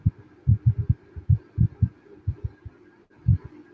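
A string of soft, low thumps at uneven intervals, about ten in four seconds, over a faint steady hum.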